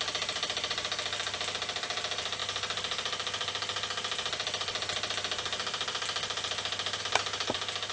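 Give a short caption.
Märklin toy single-cylinder 'donkey' steam engine running under steam with a fast, even beat, its exhaust venting from a pipe at the bottom rather than up the chimney.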